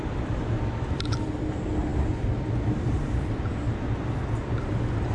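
Light-rail car of the LA Metro E Line running on the track, heard from inside the cabin as a steady low rumble, with a brief click about a second in.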